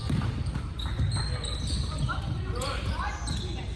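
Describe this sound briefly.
A basketball bouncing on a hardwood gym floor during play, with many people's voices calling out in a large hall.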